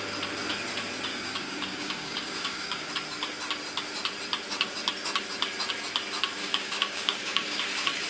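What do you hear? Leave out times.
Milking machine running: a steady hum from its vacuum pump under a fast, even ticking from the pulsator.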